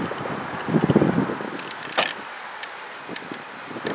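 Wind buffeting the microphone over the low rumble of the departing Amtrak Pennsylvanian passenger train. There is a louder burst about a second in and a sharp click just after two seconds.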